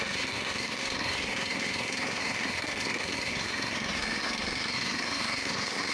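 Single-cylinder four-stroke Briggs & Stratton engine of an old Hayterette petrol lawnmower running at a steady speed.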